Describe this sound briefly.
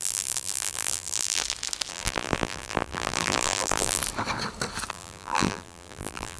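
Bubbly slime crackling, popping and squishing right against an earphone's inline microphone pressed into it, picked up through that microphone: a dense run of irregular small clicks and sticky rubbing.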